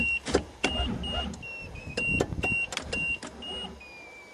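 A Toyota Cressida's starter clicking and chattering irregularly on a weak battery, with only a low brief rumble and no start; the battery is too flat to crank the engine. A high beep cuts in and out throughout.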